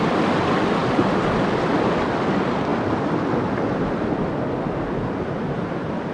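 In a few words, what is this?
river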